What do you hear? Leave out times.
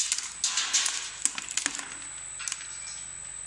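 Cracked walnut shells clicking and snapping at irregular intervals, over the steady hum of a walnut-cracking machine's motor.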